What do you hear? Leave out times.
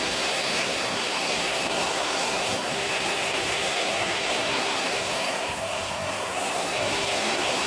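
Electric food processor running steadily, its blade pureeing pumpkin pieces into a smooth puree.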